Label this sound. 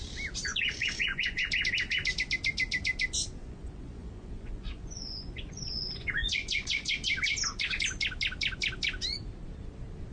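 songbird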